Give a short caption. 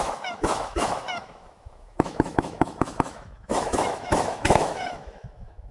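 A 500-gram firework cake firing volley after volley of sharp bangs as its tubes launch and burst.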